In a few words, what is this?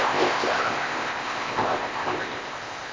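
ocean waves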